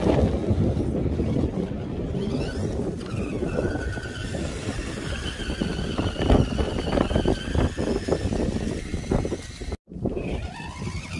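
FTX Kanyon RC crawler wading through deep muddy water, its electric motor whining faintly over the splashing, with heavy wind noise on the microphone. The sound cuts out for an instant about nine and a half seconds in.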